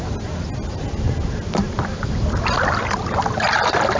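Shallow water splashing and sloshing as hands and legs move through it, starting about two-thirds of the way in, after a quieter stretch with one short sharp tap.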